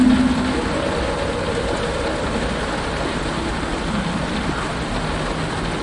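Steady rain falling on a cockpit canopy, with a short low-pitched animal-like call just after the start and a fainter one about four seconds in.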